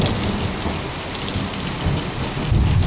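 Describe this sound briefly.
Heavy rain falling steadily on corrugated-iron sheeting and pouring off a roof edge.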